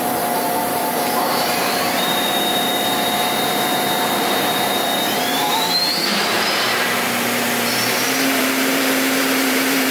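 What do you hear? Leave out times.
2005 Mighty Viper B3000PXT CNC bridge mill running, its spindle turning under power with a steady whirring hiss.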